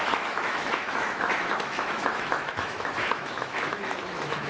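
Audience applauding, many hands clapping in a steady dense patter.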